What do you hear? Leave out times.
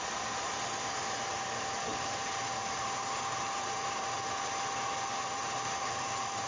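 Steady mechanical whirring hum and hiss of an 8mm film projector's motor running.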